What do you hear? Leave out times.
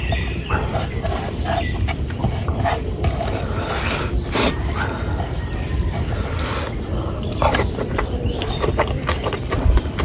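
A person chewing and crunching mouthfuls of rice with silkworm pupae and spiders, eaten by hand, in a series of short crisp crunches.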